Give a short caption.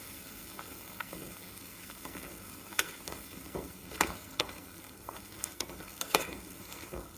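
Instant noodles and vegetables boiling in a metal pot, with a steady bubbling hiss.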